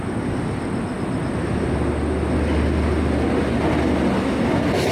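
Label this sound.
subway train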